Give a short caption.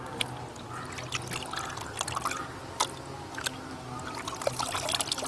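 Water trickling and splashing as cut pieces of goat meat are washed by hand in a bowl, with scattered sharp knocks.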